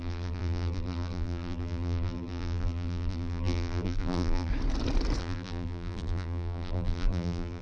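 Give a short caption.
Mountain bike ridden fast on dirt singletrack: tyres running over packed dirt and stones, with frequent clicks and rattles from the bike, under wind buffeting the helmet or handlebar camera's microphone.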